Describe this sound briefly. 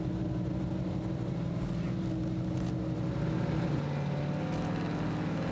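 Pickup truck V8 engines running steadily as the trucks roll along side by side.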